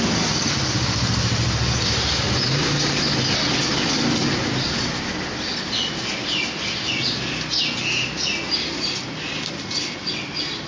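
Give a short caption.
A motor vehicle passes.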